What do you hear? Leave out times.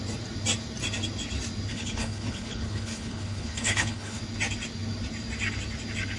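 Faber-Castell Ondoro fountain pen's medium steel nib writing on a Rhodia paper pad: faint scratches of short, irregular pen strokes as words are written out by hand.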